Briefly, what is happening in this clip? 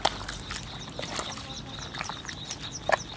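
Steady, rapid high-pitched chirping from small creatures in the paddy.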